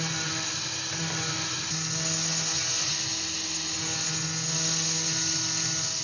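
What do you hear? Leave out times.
Tormach 440 CNC mill spindle driving a 3/16-inch carbide end mill through aluminum: a steady, high cutting whine with several held tones, over the hiss of the coolant mist nozzle.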